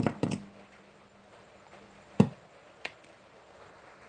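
A quick cluster of sharp clicks and knocks, then two single clicks about two and a half and three seconds in, with a faint hum in between: hand handling of an opened power amplifier's circuit board while a test speaker is connected.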